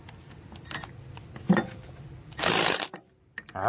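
Cordless impact wrench with a socket extension running in short bursts on a tight bolt of a Cat 933G hydraulic steering valve. There is a loud burst of hammering about two and a half seconds in, then a brief stop, then a rising motor whine near the end as the trigger is pulled again to break the stubborn bolt loose.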